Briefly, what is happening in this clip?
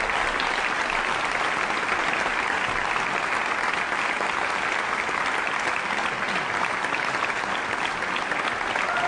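Audience applauding steadily, the clapping slowly fading.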